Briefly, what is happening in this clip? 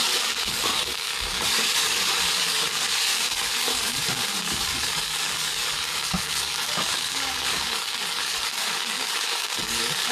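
Green beans stir-frying in a hot steel wok over a gas burner.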